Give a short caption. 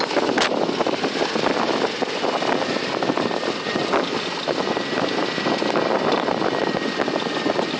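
Golf cart driving over fairway grass: its motor running steadily under many small jolts and rattles from the bumpy ride, with a faint thin whine through much of it.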